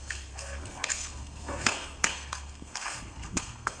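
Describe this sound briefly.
Hand tamper repeatedly knocking and scraping as it packs damp soil-cement mix, full of unshredded trash, into a wooden block mould.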